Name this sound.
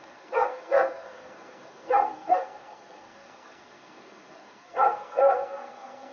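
dog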